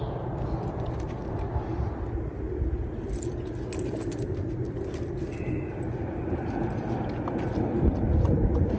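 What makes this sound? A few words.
clinking objects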